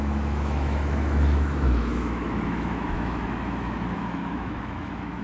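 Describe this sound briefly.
A car passes close by on the road.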